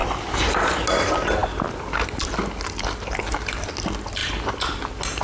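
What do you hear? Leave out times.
Several people chewing and biting into fresh leaf wraps of lettuce and perilla with rice and duck bulgogi, the leaves crunching, amid scattered clicks of chopsticks against bowls and plates.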